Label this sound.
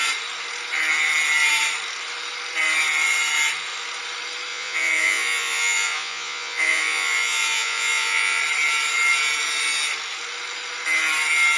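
angle grinder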